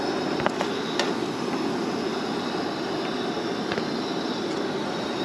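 Steady frying hiss of fish pieces in hot oil in a pan on a propane camp stove, with a few sharp clicks of metal tongs as pieces are lifted out.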